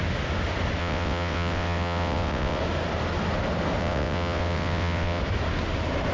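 Ocean surf breaking and washing up the beach in a steady rush, with a low wind rumble on the microphone.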